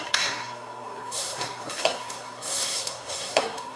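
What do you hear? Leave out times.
KWS 320-watt 10-inch electric meat slicer.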